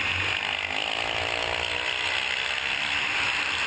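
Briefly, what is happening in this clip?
Motocross bike engines running hard at speed, their buzzing pitch rising and falling, under heavy wind buffeting on the onboard camera's microphone.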